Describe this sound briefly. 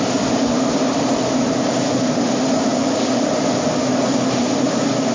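Steady hum of a running motor, even throughout.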